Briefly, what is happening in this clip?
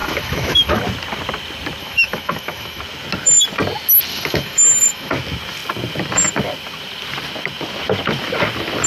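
Garden pressure sprayer being worked over potato plants: irregular clicks, knocks and sloshing as the lance is moved from plant to plant, over a faint steady hiss.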